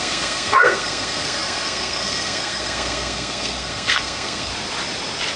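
A dog barks once, short and sharp, about half a second in, with a fainter short sound a few seconds later, over a steady background hiss.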